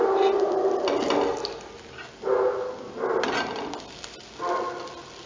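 A steel spatula scrapes along a seasoned iron kadhai as frying potato patties are flipped over in shallow oil. One long scrape is followed by three shorter ones, over a light sizzle of oil.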